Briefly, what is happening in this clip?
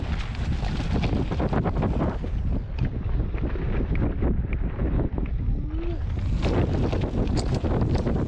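Wind rushing over an action camera's microphone on a fast mountain-bike descent, with the tyres on a dry dirt trail and frequent rattles and knocks from the bike.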